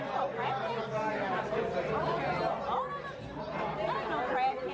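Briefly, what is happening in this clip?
Restaurant dining-room chatter: many voices talking at once at a steady level, with no single voice standing out.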